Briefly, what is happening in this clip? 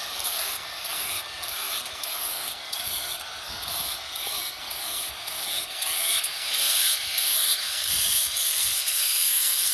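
Handheld electric angle grinder with an abrasive disc grinding a steel knife blade. The motor whine wavers in pitch as the disc is pressed onto the steel.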